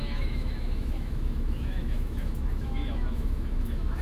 In the train compartment, tourist